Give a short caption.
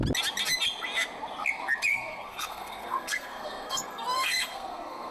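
Bali mynah calling.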